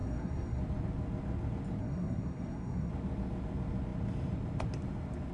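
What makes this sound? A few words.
machinery hum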